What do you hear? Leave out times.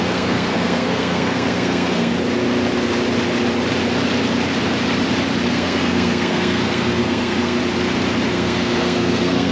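Sea-Doo GTX jet ski running at speed, its engine a steady drone that shifts pitch a few times, under a heavy rush of wind and water spray.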